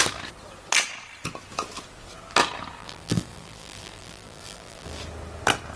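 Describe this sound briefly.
Axe splitting firewood on a chopping block.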